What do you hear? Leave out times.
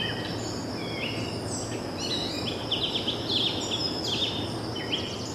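Ambience of many songbirds chirping, in quick series of short falling high notes, over a steady high insect trill and a faint low hum.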